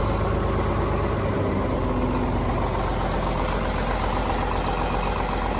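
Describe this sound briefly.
John Deere 4020 tractor's six-cylinder engine starting up and idling steadily.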